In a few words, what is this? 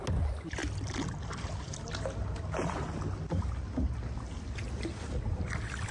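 kayak paddle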